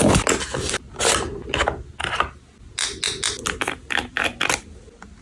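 Hands handling cosmetic packaging: a short rustle and a few taps on the cardboard calendar box, then a quick run of sharp clicks and scrapes as the eye cream jar's screw lid is twisted off. The clicking stops about four and a half seconds in.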